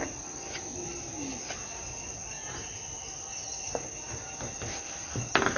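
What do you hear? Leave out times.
Insects, crickets, trilling steadily and high in the background, with a few short bird chirps. Scattered knocks and clicks sound over it.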